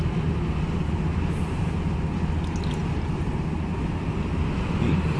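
Steady low drone of a heavy truck's engine and road noise heard inside the cab of a Renault Magnum tractor unit cruising on a motorway at about 88 km/h.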